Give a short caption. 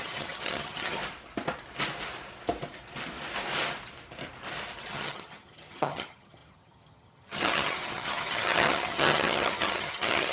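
Thin plastic grocery bags rustling and crinkling as they are unpacked and crumpled, with a few short knocks of items set down on a countertop.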